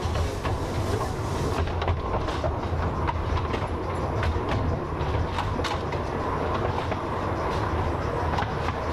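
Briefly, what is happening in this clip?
Carriage of a 10¼-inch gauge miniature railway running along the track: a steady rumble of the wheels with irregular clicks from the rail joints.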